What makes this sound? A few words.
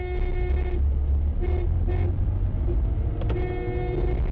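car horn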